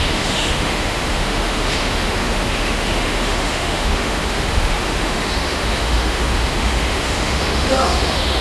Mokrovraty, Mokrovraty, Česko - Forest settlement
A forest settlement with cottages and weekend-houses. Birds singing, human voices and footsteps, dog barking.
Zoom H2n, 2CH, handheld.